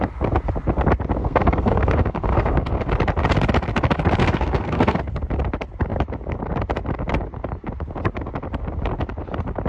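Heavy wind buffeting the microphone over the low rumble of a passing diesel freight train, with CN locomotives and covered hopper cars going by. The buffeting is strongest around the middle.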